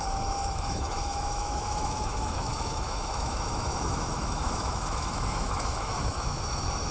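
Kunray 72-volt 3000-watt electric mini bike motor whining under throttle, one thin tone slowly rising in pitch as the bike gathers speed, over heavy wind rush on the microphone.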